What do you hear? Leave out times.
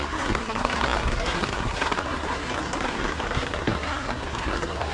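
Steady rain falling on a flooded gravel road and standing water: an even hiss with many single drops ticking close by.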